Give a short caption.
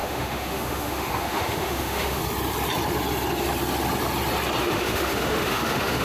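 Caterpillar 120K motor grader's diesel engine running steadily under load as the machine grades a gravel road, with a continuous gritty noise of gravel and dirt being worked.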